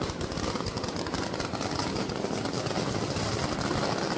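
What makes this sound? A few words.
firecrackers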